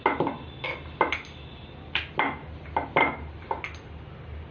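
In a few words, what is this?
rolling pin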